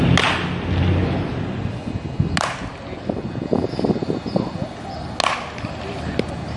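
Baseball bat hitting pitched balls in batting practice: three sharp cracks of bat on ball about two to three seconds apart, and a lighter knock near the end.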